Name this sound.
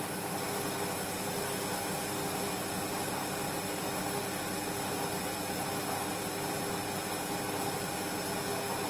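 washing machine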